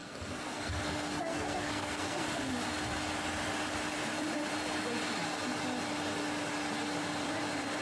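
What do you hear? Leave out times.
Drum-type canister vacuum cleaner running with a steady hum.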